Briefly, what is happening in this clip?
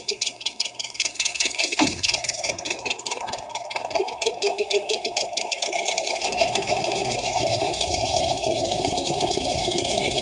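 Suzuki outboard motor running on a small boat.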